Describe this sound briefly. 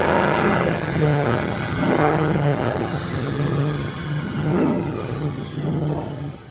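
1992 Dodge Stealth Twin Turbo's 3.0-litre V6 at wide-open throttle on a chassis dyno, pulling high in the rev range (about 7,300 rpm) on wastegate-spring boost, its pitch climbing slowly.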